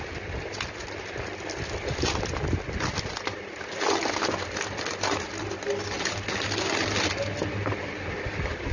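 Clear plastic wrapping film crinkling and crackling in irregular spurts as it is handled and pulled off a zippered sketching-set case.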